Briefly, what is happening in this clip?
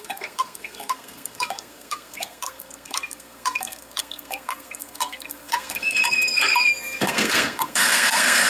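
Water dripping, the drops coming faster and faster, each landing with a small ping.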